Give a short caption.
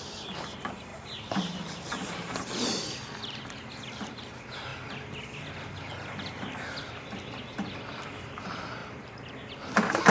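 A clear plastic swarm-capture jug on a long pole being handled.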